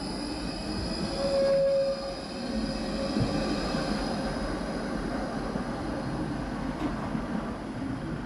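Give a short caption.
Low-floor electric trams running on curved track, with a low rumble and drawn-out high-pitched wheel squeal.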